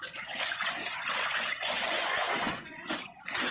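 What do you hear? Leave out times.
Water splashing, with a continual run of sharp slaps, knocks and rustles as a netful of harvested milkfish is handled and loaded into sacks.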